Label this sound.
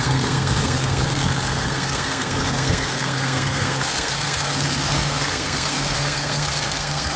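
blender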